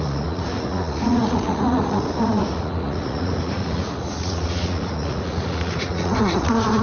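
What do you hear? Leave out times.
Soft wavering whimpers from a sleeping Maltese puppy, in two bouts.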